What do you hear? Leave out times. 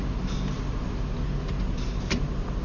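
Steady low mechanical hum of a garage workshop, with a few short, sharp clicks and knocks from tools and car parts being handled.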